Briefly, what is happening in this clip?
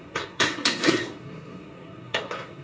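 Dishes and utensils clattering in short bursts of knocks.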